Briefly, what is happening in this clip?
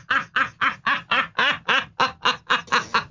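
A man laughing hard: one long, high-pitched laugh.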